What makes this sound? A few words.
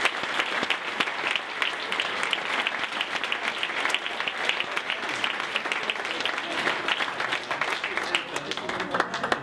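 applause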